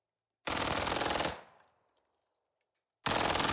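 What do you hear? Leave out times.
Belt-fed AR-15 with a forced reset trigger (FRT) firing four rapid strings of shots.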